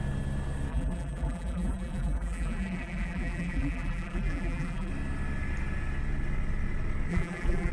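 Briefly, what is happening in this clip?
Aircraft engine running steadily, heard from inside the cabin.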